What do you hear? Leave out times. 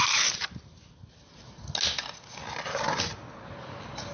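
Plastic sack rustling and crinkling while potting soil is scooped and handled, in irregular bursts and crackles.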